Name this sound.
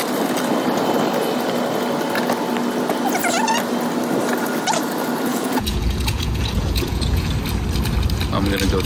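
outdoor ambience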